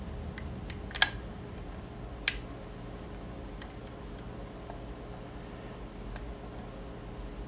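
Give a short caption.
Small metallic clicks of a wire pick working the levers inside a vintage US Mail 4-lever padlock held under tension. The clicks are sparse, with fainter ticks between three louder ones.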